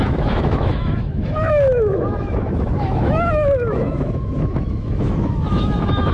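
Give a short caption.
Rushing wind buffeting the microphone on a Mack Rides spinning roller coaster, under a steady rumble of the ride. Riders whoop and cry out several times, in short rising-and-falling calls.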